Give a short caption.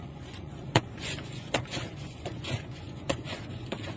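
Steady low hum inside a car standing still in traffic.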